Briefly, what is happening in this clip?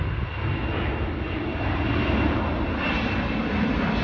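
Boeing 767-400ER's two General Electric CF6-80C2 turbofans at takeoff climb power as the airliner passes overhead.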